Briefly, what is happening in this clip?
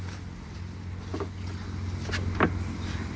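Small boat engine idling steadily with a low hum. A few sharp knocks sound over it.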